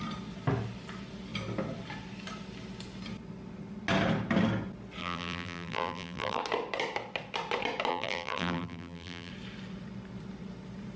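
Cooking utensils working a non-stick frying pan: a spatula scraping and knocking in the pan as fried sausage slices are lifted out, then a run of quick clinks and taps while crepioca batter is poured in from a bowl. A faint steady hiss for the last couple of seconds.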